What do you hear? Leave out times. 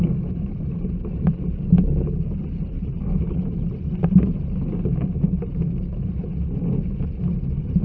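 Bat colony at its roost: a continuous low rumble with irregular sharp clicks scattered through it.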